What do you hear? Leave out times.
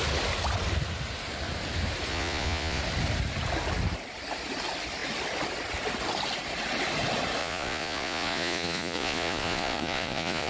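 Sea surf washing steadily.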